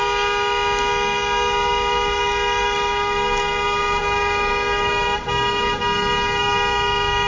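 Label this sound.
car horn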